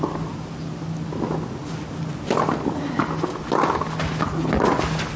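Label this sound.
tennis ball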